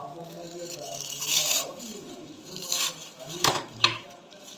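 Plastic bubble wrap crinkling and rustling in short bursts as it is pulled off a small boxed item, with a few sharp crackles in the last two seconds.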